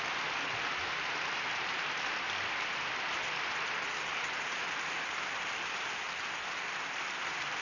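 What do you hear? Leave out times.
Audience applauding steadily throughout, a dense, unbroken clapping.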